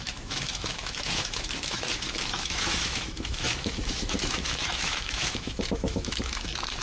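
Aluminium foil being crinkled and folded by hand around a fish to close it into a baking packet: a continuous crackling rustle that keeps going as the foil is pressed and creased.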